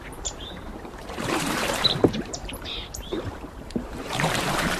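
Kayak paddle strokes: the blade dipping and pulling through calm water in two swishing swells about three seconds apart, with dripping from the blades between them.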